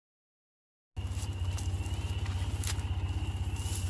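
Silence for about the first second, then a Ranger side-by-side utility vehicle's engine idling with a low, even pulse. A sharp click about three seconds in.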